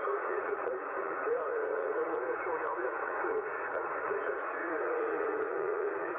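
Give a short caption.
Another CB station's voice received in upper sideband through a Yaesu FT-450 transceiver's speaker on channel 27: continuous, thin, band-limited radio speech.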